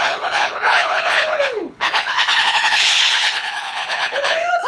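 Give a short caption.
Moluccan cockatoo making strange, harsh, raspy calls whose pitch arches up and falls away, in long runs broken by a few short pauses: its display of disapproval at a cardboard house.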